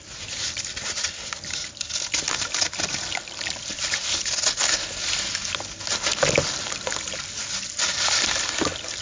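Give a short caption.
Hands swishing and scooping muddy water in a plastic tub as dirt crumbles into it.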